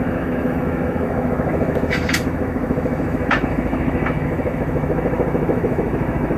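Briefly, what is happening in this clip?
Helicopters flying around overhead: a steady low rotor drone with a fast pulsing beat.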